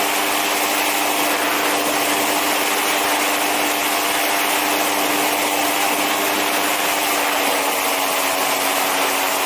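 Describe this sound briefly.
Powered parachute's engine running steadily at one pitch in flight, with a broad hiss of rushing air over it.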